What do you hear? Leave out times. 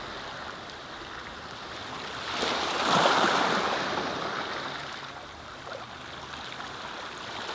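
Sea surf.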